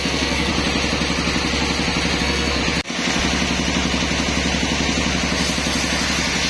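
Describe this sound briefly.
Band sawmill machinery running steadily.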